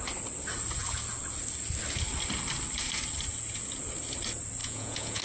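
Insects buzzing steadily in the bush, a high-pitched even drone, with scattered faint clicks and one sharper snap near the end.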